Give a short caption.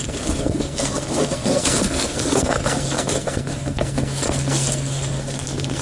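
Close handling noise of a canvas bucket hat and its paper tags.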